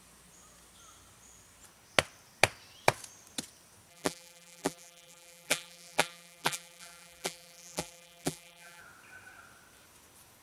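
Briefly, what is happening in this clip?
Wooden stakes being hammered into the ground.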